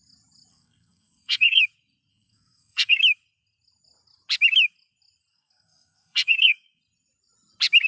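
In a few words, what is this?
bulbul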